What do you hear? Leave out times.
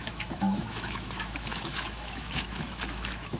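Hands handling cut water hyacinth flowers and stems in a metal bowl and colander, with scattered light rustles and knocks.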